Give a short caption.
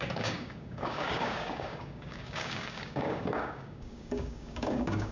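Boxes and other items being picked up, slid and set down on a granite kitchen countertop while it is cleared: a series of irregular knocks and thunks with rustling between them.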